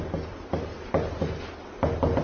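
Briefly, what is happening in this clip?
Writing on a board.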